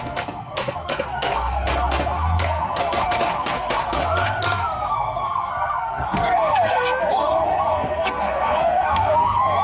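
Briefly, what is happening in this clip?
Several police car sirens sounding at once, slow rising-and-falling wails overlapping fast yelps.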